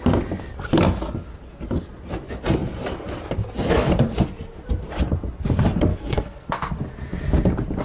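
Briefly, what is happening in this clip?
Molded plastic panels of a battery trolley knocking and rubbing against each other as the front panel is worked down into the side panels' slots. The knocks and scrapes are irregular.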